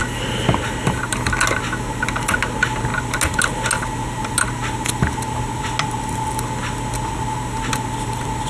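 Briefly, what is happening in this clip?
Scattered small clicks, taps and rustles of fingers handling paper strips and clear tape against the plastic doors of a toy tram, over a faint steady hum.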